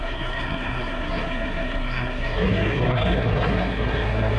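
Daedong farm tractor's diesel engine running while it scrapes and pushes the dirt floor with its loader. The engine sound gets heavier about halfway through, and there are a few short clanks a little later.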